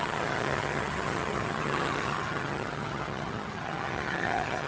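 Steady street traffic noise: a continuous wash of passing motor vehicles.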